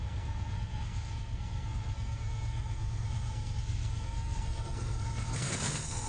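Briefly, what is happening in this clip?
Norfolk Southern freight train led by an AC44C6M diesel-electric locomotive approaching, its engines' rumble and a steady tone growing gradually louder.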